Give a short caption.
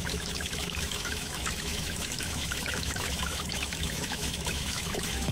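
Liquid poured through a glass funnel into a glass burette, trickling steadily and softly.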